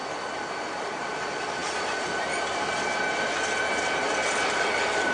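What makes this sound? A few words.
freight train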